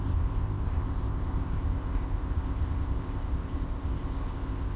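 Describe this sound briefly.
Birds chirping and trilling over a steady low rumble.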